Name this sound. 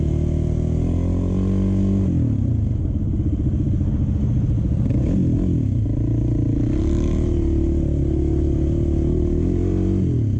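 ATV engine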